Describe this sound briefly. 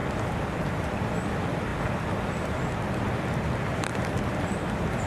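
Steady outdoor background hiss with scattered light ticks and a few faint, short high chirps.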